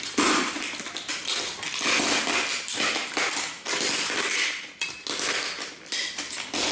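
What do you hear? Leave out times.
Cowboy boots stomping and grinding on the broken pieces of model train buildings: a steady run of quick crunches and cracks, pausing briefly a couple of times.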